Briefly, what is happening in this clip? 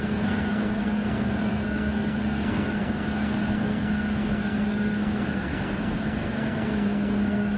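Steady road noise inside a car cruising on a highway: tyre and engine drone with a constant low hum that shifts slightly in pitch now and then.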